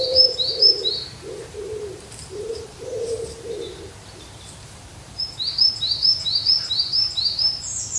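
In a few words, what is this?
songbird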